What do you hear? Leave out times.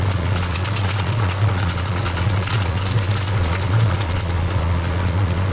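A steady, loud low hum runs throughout, like a motor or appliance running.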